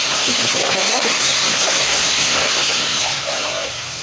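Chopped meat and tortillas sizzling on a hot flat steel griddle: a steady hiss that eases slightly toward the end.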